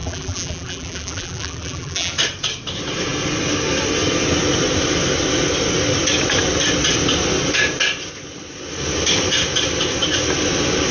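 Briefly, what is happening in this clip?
Knife blade chopping through a martabak onto a wooden cutting board: clusters of sharp knocks, several times over, above a steady hiss.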